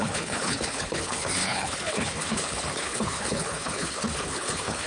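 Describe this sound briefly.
Rented pedal boat under way, its paddle wheel turning in the water with a steady churning and small irregular knocks.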